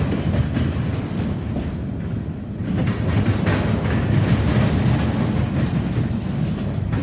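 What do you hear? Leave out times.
A freight train's cars roll past close by: a steady rumble of steel wheels on rail with irregular clanks and clicks.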